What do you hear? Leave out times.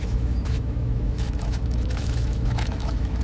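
Cardboard box flaps and paper wrapping rustling and scraping in short, irregular bursts as hands open a product box and reach inside. Under it runs a steady low hum.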